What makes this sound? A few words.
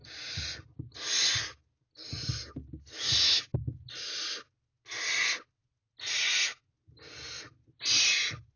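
barn owlet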